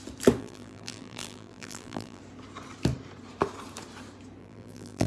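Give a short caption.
A foil-wrapped trading card pack being handled and torn open by hand.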